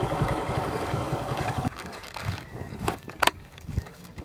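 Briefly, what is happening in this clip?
Motorcycle engine running with a rapid, even pulsing that slowly fades.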